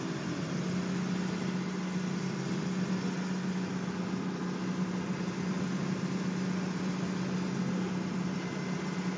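Open passenger boat's engine running steadily under way, its pitch dropping slightly near the end.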